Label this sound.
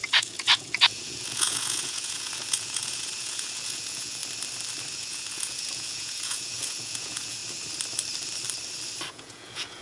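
pepper mill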